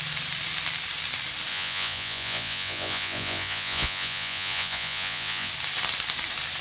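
Chopped onion flower stalks sizzling steadily in hot mustard oil in an aluminium kadai, stirred with a spatula that scrapes and clicks against the pan, with one sharper knock about three and a half seconds in.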